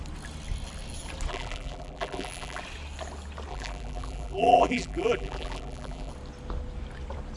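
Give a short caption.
A hooked redfin perch splashing at the surface while it is reeled in on a spinning reel.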